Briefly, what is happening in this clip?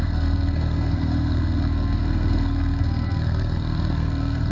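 Aeronca floatplane's piston engine and propeller running steadily in flight, an unbroken drone.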